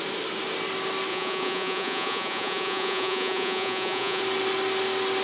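Steady whir of a running electric machine with a constant pitched hum, growing slightly louder over the stretch.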